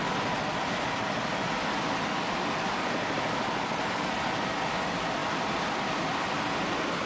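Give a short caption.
Steady rushing noise of a helicopter in flight, heard from inside the cabin, with no changes in level.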